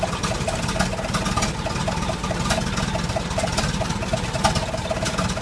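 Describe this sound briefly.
1918 Mack ACCD tractor's four-cylinder engine running as it pulls the aerial ladder trailer along at low speed: a steady low rumble with a rapid, even ticking over it.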